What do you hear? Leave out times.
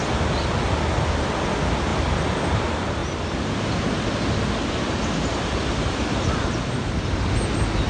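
Steady rushing of the Katsura River's water over its weir, mixed with wind, with no distinct events.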